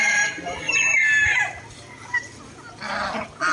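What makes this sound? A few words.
rooster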